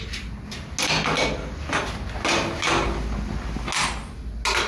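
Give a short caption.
Sharp metallic clicks and clinks of an adjustable wrench on the chrome nut of a wall-mounted bath mixer as it is tightened onto its wall fitting, many in irregular succession.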